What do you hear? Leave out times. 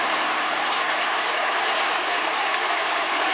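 Fast-flowing mountain river rushing over rocks and rapids: a steady, even roar of water.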